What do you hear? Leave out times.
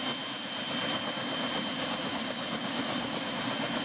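Bell LongRanger helicopter running on the ground.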